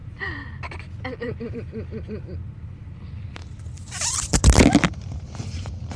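Infant giggling in a run of short, rhythmic laughs, about four a second. About three and a half seconds in, a loud rubbing and rustling as the recording device is handled against its microphone.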